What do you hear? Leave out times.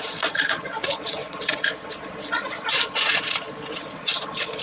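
Whole spices being dry-roasted in a nonstick kadai: a spatula stirring and scraping seeds and pods around the pan, rattling steadily.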